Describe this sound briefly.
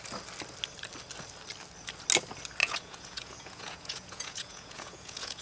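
Eating sounds: chopsticks clicking against ceramic plates, and people chewing. Scattered sharp clicks.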